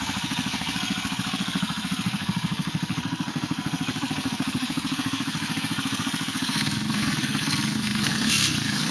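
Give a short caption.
Honda Gorilla Z50J's CD90-based single-cylinder four-stroke engine, bored up to 105cc, idling steadily.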